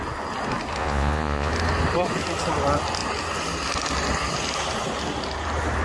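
Road traffic passing through a junction: car engines and tyres making a steady low rumble that swells twice as vehicles go by, with wind buffeting the microphone.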